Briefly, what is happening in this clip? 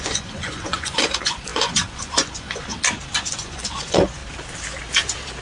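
Eating sounds: quiet chewing and small clicks of chopsticks against plastic dishes.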